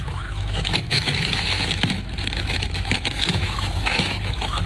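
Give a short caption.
Freezer frost being scraped: a continuous gritty crunching scrape made of many small crackles, as the ice crystals break loose.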